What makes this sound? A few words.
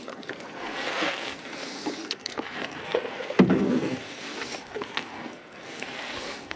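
kayak paddle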